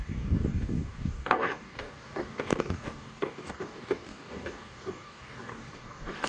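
Handling noises from hands-on work: scattered, irregular light knocks and clunks, with a brief low rumble about half a second in.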